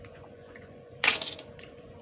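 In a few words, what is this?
rooster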